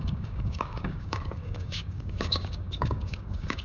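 Pickleball rally: paddles popping against a hollow plastic ball and the ball bouncing on the hard court. It comes as an irregular string of sharp pops, some with a short hollow ring, mixed with shoes scuffing on the court.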